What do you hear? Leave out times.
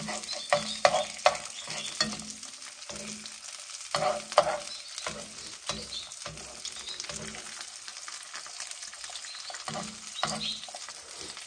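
An egg frying in vegetable oil in a pan, with a steady sizzle. A metal spoon works in the pan, giving repeated clicks and scrapes against it.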